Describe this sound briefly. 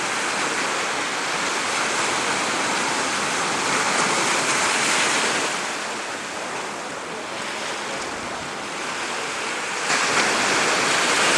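Sea surf.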